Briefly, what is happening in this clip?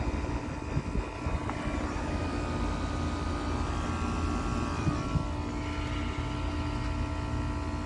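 Bryant Legacy Line 214DNA heat pump outdoor unit running a dry defrost, on a coil that was not frozen.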